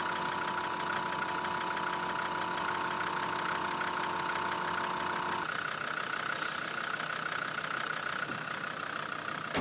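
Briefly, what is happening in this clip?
Portable air compressor running steadily, reinflating the 4x4's tyres after they were let down for off-roading.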